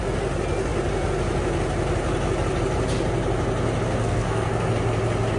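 Alsthom diesel-electric locomotive idling at a standstill, a loud, steady engine hum with an even low drone.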